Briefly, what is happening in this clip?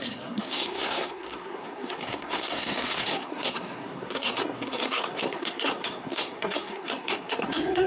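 Kitchen prep clatter: a long run of short knocks and clinks from utensils, cutting board and pans.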